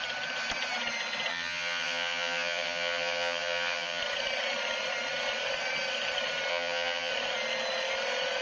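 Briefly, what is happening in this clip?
Small electric motor driving the plastic gears and crank mechanism of a BMW R90S engine model kit, a steady whirring whine with gear chatter whose pitch wavers slightly. It starts abruptly as the model is switched on.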